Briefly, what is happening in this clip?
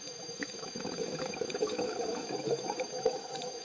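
Scuba diver breathing through a regulator, heard underwater.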